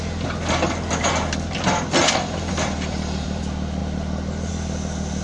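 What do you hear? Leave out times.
Homemade forwarder's engine running steadily while its hydraulic log crane works.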